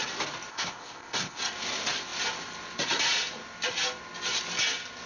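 A series of rough scraping, rasping strokes, about one and a half a second and a little uneven.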